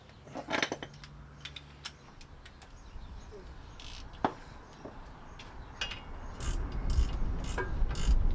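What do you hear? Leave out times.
Socket ratchet wrench clicking as the bolts on a steel diff guard's top bracket are tightened, in short irregular runs of clicks.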